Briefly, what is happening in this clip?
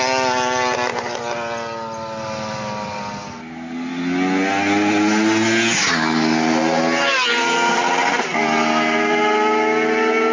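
Motorcycle engines at full throttle.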